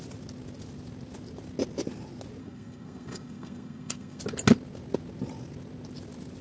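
Hand pruning shears snipping the tips off bougainvillea stems: a few scattered sharp clicks, the loudest a quick cluster a little past halfway, over a faint steady hum.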